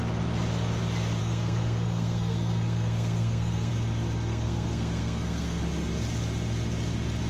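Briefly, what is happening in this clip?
Kubota B2601 compact tractor's three-cylinder diesel engine running steadily under load, with its PTO driving a finish mower through tall, dense grass.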